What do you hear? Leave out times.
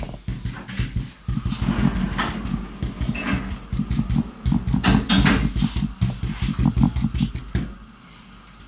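Paint being dabbed onto a canvas.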